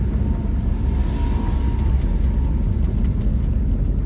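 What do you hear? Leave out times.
A car driving along a concrete road, heard from inside: a steady low rumble of engine and road.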